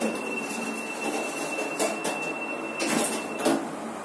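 Express Lift car doors sliding shut: a rolling, rattling run with a thin steady high tone, ending in a few knocks as the doors meet about three seconds in.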